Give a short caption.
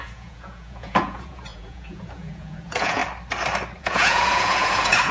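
Electric food processor running in two bursts while shredding carrots.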